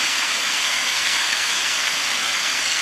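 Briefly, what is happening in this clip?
A steady, even hiss of noise, strongest in the upper range, with no clear source.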